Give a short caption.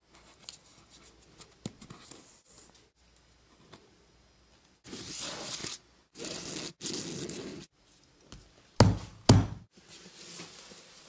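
Bookbinding work on paper and board.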